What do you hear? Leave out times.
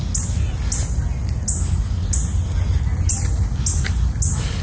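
Outdoor ambience: a steady low rumble, like wind on the microphone.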